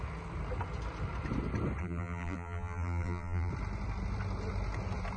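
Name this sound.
bulldozer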